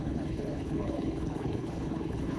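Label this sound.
drone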